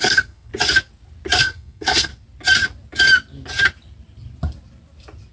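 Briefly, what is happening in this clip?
Sugarcane rind being scraped off with a homemade scraper cut from a hacksaw blade.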